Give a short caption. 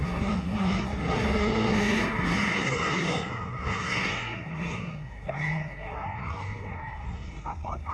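Off-road truck's diesel engine revving hard again and again, its pitch rising and falling in long sweeps, with tyres spinning in loose sand as it drags a wrecked vehicle.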